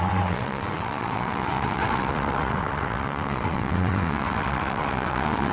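Cars and trucks passing on a highway, a steady rush of tyre and engine noise that swells and eases as each vehicle goes by.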